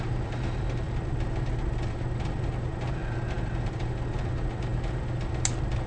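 A steady low hum underneath faint handling clicks of a Casio Pro Trek's resin watch case being worked apart by hand. One sharp click comes near the end as the case separates.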